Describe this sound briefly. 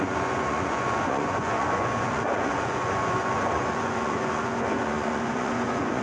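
Meitetsu 6000 series resistance-controlled electric train running, its traction motor whine rising slowly in pitch as it gathers speed over a steady rolling rumble, with an occasional knock from the rails.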